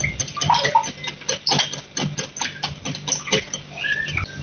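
Wire whisk beating a thin egg-and-milk mixture in a glass bowl: faint, quick light clicks of the wires against the glass, about three a second, stopping shortly before the end.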